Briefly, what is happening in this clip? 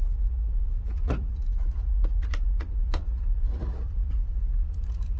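Small metal breaker lug parts and a ratchet with a hex bit clinking and clicking as the lugs are unscrewed and lifted off a bolt-in breaker: scattered sharp metallic clinks over a loud, steady low rumble.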